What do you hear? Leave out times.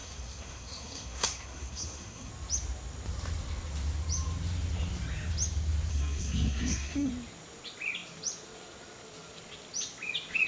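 Wild birds chirping.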